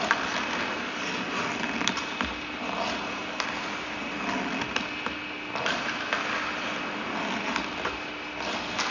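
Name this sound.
ice skates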